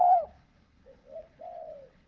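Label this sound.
dove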